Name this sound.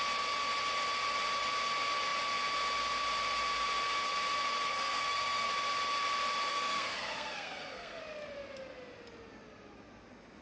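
charger fan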